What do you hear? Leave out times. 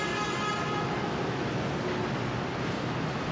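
Road traffic noise.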